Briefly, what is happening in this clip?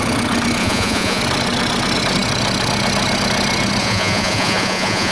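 Caterpillar D343 turbocharged inline-six diesel engine running just after a cold start, with a high turbocharger whine over the engine note.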